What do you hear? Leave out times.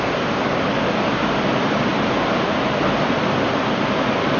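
Steady, even hiss of background noise.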